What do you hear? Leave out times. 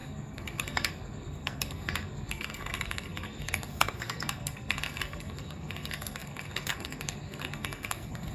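Keychron Q1 mechanical keyboard being typed on continuously: lubed Jwick Black linear switches on the stock steel plate with GeekArk keycaps, the case dampened with foam and polyfill and tape-modded. A quick, irregular stream of keystroke clacks with the occasional louder stroke.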